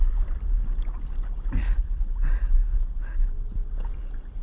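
Seawater sloshing and splashing right at a camera held at the sea surface, in short noisy swells about two seconds in and again half a second later, over a steady low rumble of wind buffeting the microphone.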